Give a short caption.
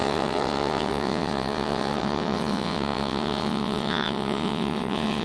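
CSX road-switcher diesel-electric locomotive running as it rolls slowly past, a steady engine hum over the rumble of the train.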